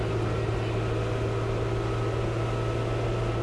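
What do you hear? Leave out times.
Side-by-side UTV engine running at a steady, constant speed: an even low drone with a faint steady high tone above it.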